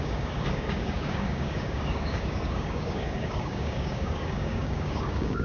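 Diesel-hauled freight train of loaded oil tank wagons rolling away along the track: a steady low rumble.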